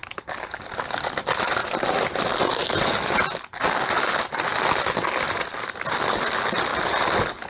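Clear plastic bags crinkling in irregular bursts as they are handled: a cellophane outer bag full of small plastic bags of diamond painting drills being turned over and smoothed out.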